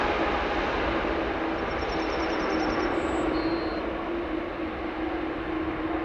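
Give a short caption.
Boeing 767-300 freighter's jet engines roaring as it rolls out after touchdown with spoilers raised.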